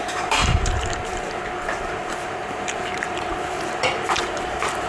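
A sharp click, then a soft knock with a short low thud about half a second in, and a few small clicks later, from things handled on the stone countertop, over a faint steady hum.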